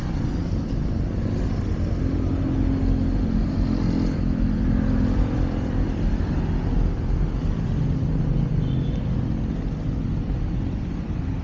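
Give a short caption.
Road traffic passing: a steady low rumble of cars.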